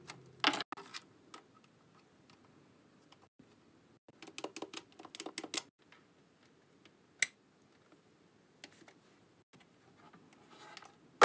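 Hard plastic clicks and clacks from a Hello Kitty corded room phone being unpacked and handled: a quick run of keypad button clicks around four and a half to five and a half seconds in, and a burst of louder clacks near the end as the handset is set down.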